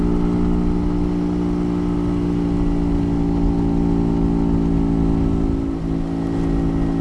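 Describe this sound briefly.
Honda Pop 100's small single-cylinder four-stroke engine running steadily at cruising speed under the rider, over a low rushing noise.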